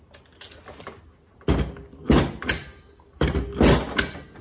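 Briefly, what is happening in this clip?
CoFast CN70 pneumatic coil nailer dry-firing with its contact arm pressed on a wood block and no nails loaded.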